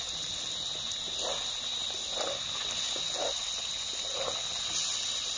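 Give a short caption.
Spiced pork pieces frying in oil in an iron karahi.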